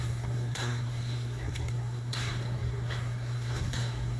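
Metal tongs clinking against a stainless steel sauté pan three times, about a second and a half apart, over a steady low hum.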